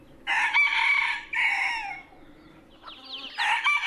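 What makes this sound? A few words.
rooster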